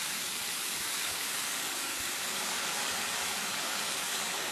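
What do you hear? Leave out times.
High-pressure water jet from an electric car-wash pressure washer hissing steadily out of the spray lance.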